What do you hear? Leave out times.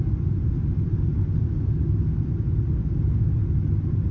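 Cabin noise of a Boeing 777-200ER on final approach, heard from a seat behind the wing: a steady, even low rumble of the engines and rushing air that holds unchanged throughout.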